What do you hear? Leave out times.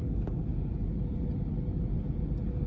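Airliner cabin noise on final approach in an Airbus A320-family jet, with flaps extended.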